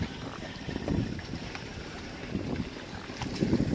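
Wind buffeting the microphone outdoors: a steady low rumble with a few soft gusts.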